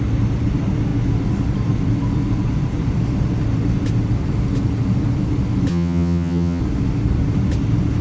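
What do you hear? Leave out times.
Cabin noise of a Boeing 777-300ER taxiing after landing: a steady low rumble and hum from its GE90 engines at taxi power and its wheels rolling on the taxiway.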